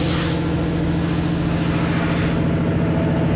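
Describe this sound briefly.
A motor running steadily at a constant pitch.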